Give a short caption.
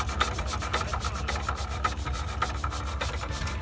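Antique hopper-cooled hit-and-miss stationary gas engine running with its flywheels turning: a fast, even mechanical clatter over a low hum.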